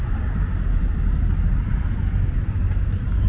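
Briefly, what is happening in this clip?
Wind buffeting the microphone outdoors: a low, uneven rumble.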